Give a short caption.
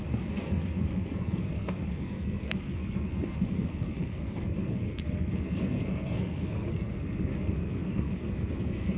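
Steady low rumble of a car driving slowly over a rough gravel road, heard from inside the cabin, with scattered light clicks and rattles.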